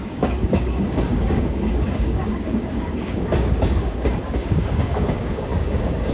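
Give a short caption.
Passenger coach of a steam-hauled train running along the track: a steady rumble and clatter of the wheels on the rails.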